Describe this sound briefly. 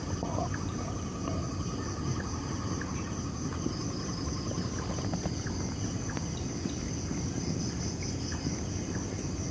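Night insects, crickets among them, chirp steadily in a dense pulsing chorus.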